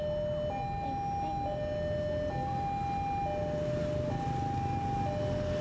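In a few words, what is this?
crossing alarm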